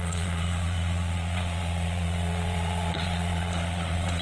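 Hitachi mini excavator's diesel engine running steadily under load as it digs, with three sharp knocks as the bucket works the ground.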